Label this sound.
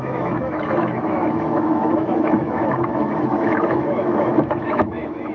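outboard engine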